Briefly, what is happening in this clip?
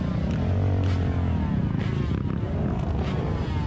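Several dirt bike and quad (ATV) engines running together at idle and being revved.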